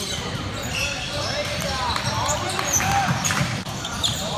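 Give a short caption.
Basketball game on a hardwood gym floor: the ball dribbled and bouncing, with indistinct shouts and calls from players and the sideline, echoing in a large gym.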